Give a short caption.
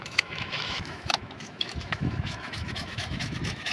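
Hand work on CPVC pipe.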